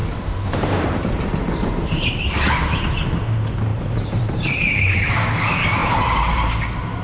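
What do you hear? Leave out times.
Electric go-kart driven hard, heard from onboard: a continuous rumble of the kart running over tarmac, with the tyres squealing again and again through the corners.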